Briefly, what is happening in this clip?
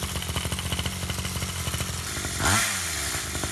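Small two-stroke pocket-bike engine running on its first start, a rapid, rattly firing note.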